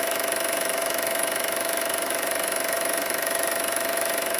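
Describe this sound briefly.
Super 8 film projector running steadily: the motor and fan whirring with a constant hum, under the rapid, even clatter of the film-advance mechanism.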